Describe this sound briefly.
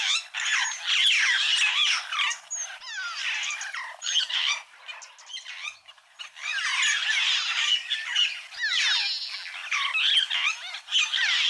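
A dense chorus of animal calls.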